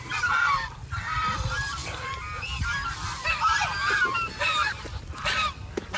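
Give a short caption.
A flock of domestic ducks quacking, many short calls overlapping in a continuous clamour as the birds crowd together at feeding time.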